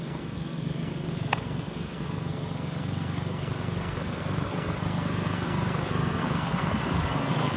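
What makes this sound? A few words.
vehicle engine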